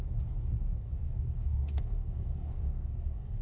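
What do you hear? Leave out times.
Car driving along a rough unpaved road, heard from inside the cabin: a steady low rumble of engine and tyres, with a few brief knocks from bumps.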